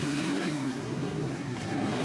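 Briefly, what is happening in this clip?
Several motocross bike engines revving hard during a race, their pitch rising and falling with throttle and gear changes as the bikes overlap.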